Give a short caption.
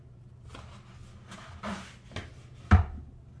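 Pages of a hardback book turned by hand: paper swishing and rustling, with a few sharp taps and soft thuds as the pages land.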